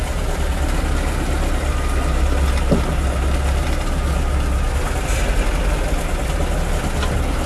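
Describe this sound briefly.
Lada Niva VAZ-2121's four-cylinder petrol engine running steadily with the car standing still.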